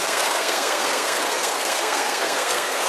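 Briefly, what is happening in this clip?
Steady rain falling: an even, unbroken hiss of many fine drops, mostly high in pitch with little low rumble.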